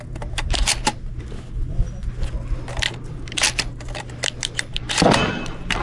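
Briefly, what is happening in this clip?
Shotgun shots at a shooting range, dozens of sharp reports in quick, irregular strings.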